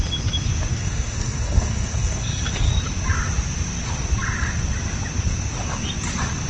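A few short bird calls, fowl-like, over a steady low rumble.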